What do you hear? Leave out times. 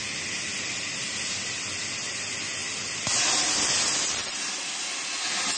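CNC plasma torch cutting metal plate.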